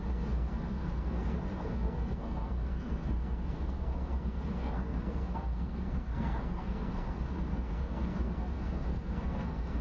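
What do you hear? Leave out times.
Moving passenger train heard from inside the carriage: a steady low rumble that runs on without a break, with other passengers' voices faintly underneath.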